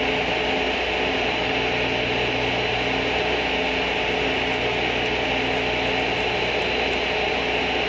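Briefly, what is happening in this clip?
Steady electrical hum with a faint hiss and no other sound. The streamed film's audio has stopped while its picture stays frozen, typical of progressive-download playback stalling.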